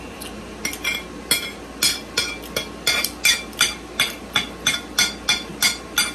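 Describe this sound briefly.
Metal spoon and fork scraping and clinking against a ceramic plate, gathering up the last of the food.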